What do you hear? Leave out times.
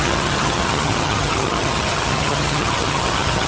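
Steady rush of a flowing stream, an even hiss of running water with no breaks.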